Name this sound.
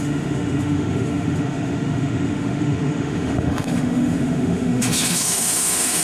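toilet flush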